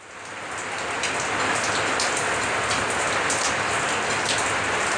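Steady rain falling, with sharp ticks of single drops scattered through it. It fades in over the first second.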